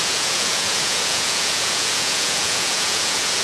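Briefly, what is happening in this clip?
Ohko Falls, an 88-metre waterfall, pouring down a rock face, heard from directly below: a loud, steady rush of falling water.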